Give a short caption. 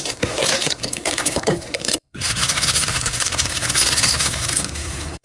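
Thick slime squeezed and kneaded by hand, giving a long run of sharp, irregular pops and clicks from trapped air.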